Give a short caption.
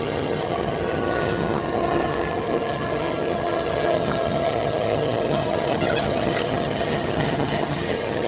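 Pressure washer running.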